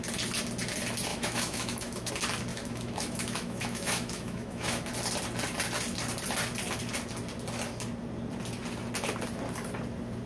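Plastic snack wrapper crinkling and crackling in quick irregular clicks as it is opened by hand, over a steady low hum; the crackling stops near the end.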